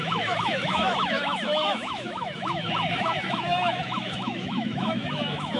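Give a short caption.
A siren yelping.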